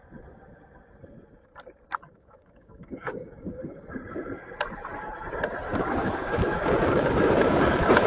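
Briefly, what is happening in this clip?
Riding noise from an e-bike on wet pavement: wind on the microphone and tyre hiss with scattered small knocks.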